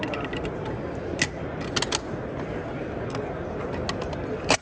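Scattered metallic clicks and clacks of a bolt-action rifle and its detachable box magazine being handled and the magazine fitted into the magwell, the loudest a sharp click near the end. A steady background hubbub runs underneath.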